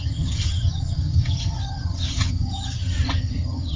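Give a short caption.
A long-handled digging tool chopping into packed earth.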